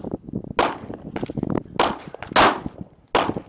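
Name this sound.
pistol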